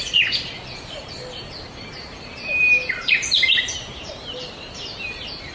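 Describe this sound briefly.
Birdsong.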